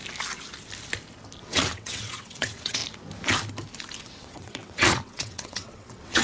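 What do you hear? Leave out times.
Slime being pressed and squeezed by hand.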